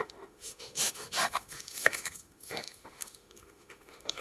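Table knife sawing down through a slice of invisible apple cake, its thin stacked apple layers giving rasping, scratchy strokes, with a fork steadying it and a few sharp clicks of the cutlery, the sharpest about two seconds in.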